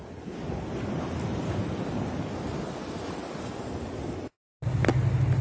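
Sea waves washing against jetty rocks with wind on the microphone, swelling about half a second in. Near the end the sound cuts out for a moment and gives way to a low steady hum with wind rumble.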